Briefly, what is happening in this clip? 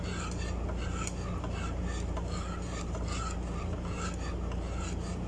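Wire whisk scraping around a pan of thickening cornstarch pudding, a faint rhythmic rasp. A few sharp clicks come in the later part.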